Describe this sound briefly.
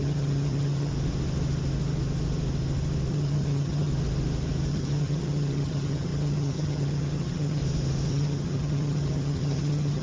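Helicopter in flight: a loud, steady drone of rotor and engine with a strong, constant low hum.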